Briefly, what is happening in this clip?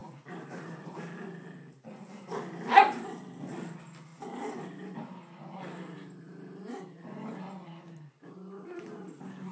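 Two poodles growling at each other in uneven stretches during a tug-of-war over a blanket.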